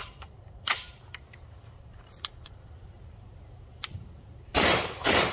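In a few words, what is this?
gunshot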